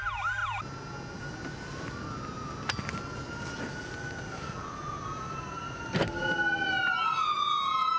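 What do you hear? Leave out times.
Emergency vehicle sirens in snow: first a fire truck's fast yelping siren over its engine rumble.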